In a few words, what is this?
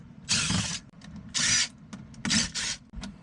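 cordless drill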